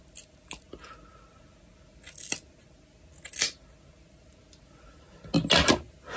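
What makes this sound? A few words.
scissors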